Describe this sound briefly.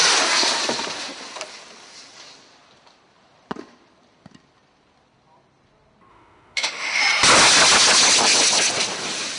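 Compressed-air breathing apparatus cylinders having their valves broken off.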